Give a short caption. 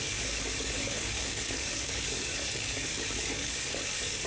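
Steady, even hiss with nothing else standing out.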